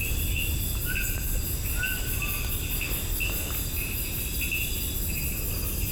內文村, Mudan Township, Pingtung County - Night mountains
Night mountains, Traffic sound, birds sound, Insect cry, Frog croak
Mudan Township, 199縣道